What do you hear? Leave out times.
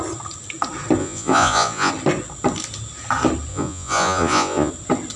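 Steel ladle stirring thick pea masala gravy in a clay pot, with irregular scrapes and light knocks of the ladle against the pot.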